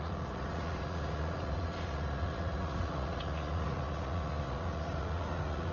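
Steady low machine hum, with a faint tap about three seconds in.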